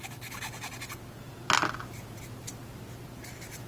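A small hobby file scraping the plastic fuselage of a helicopter model kit in short strokes, with one louder scrape a little under two seconds in.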